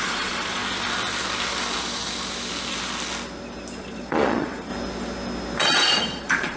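Aerosol can of whipped cream spraying with a steady hiss for about three seconds as cream is piped onto a drink. Then three sharp knocks and clinks, the last two ringing briefly, as the can is handled and set down on the counter.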